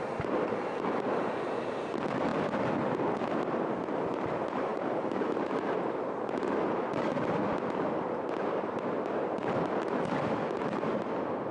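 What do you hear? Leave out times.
Fireworks display: aerial shells bursting and crackling in a dense, continuous barrage of bangs with no let-up.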